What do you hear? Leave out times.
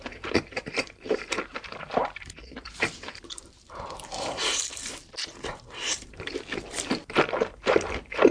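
Close-miked eating sounds: biting and chewing a slice of cheesy thick-crust pizza, with many irregular crunches of the crust.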